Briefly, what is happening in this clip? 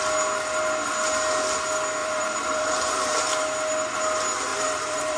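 Dyson DC07 upright vacuum cleaner switched on with a sharp click.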